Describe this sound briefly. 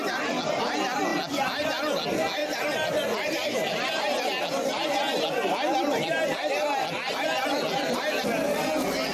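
Busy market crowd chatter: many voices talking over one another without a break.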